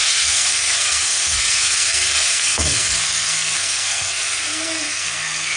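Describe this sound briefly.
Chopped onions frying in oil in a pan: a steady sizzle while they are stirred with a silicone spatula.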